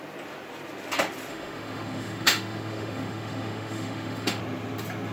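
Instant Pot lid being twisted open and lifted off: three sharp clicks and knocks of the lid, about a second in, at two and a half seconds (the loudest) and near four and a half seconds. A low steady hum comes in about a second in and runs under them.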